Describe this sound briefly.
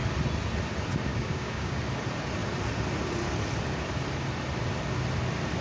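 Steady rumble of motor vehicles and traffic.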